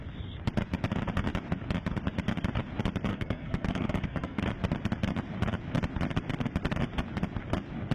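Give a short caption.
Aerial fireworks display.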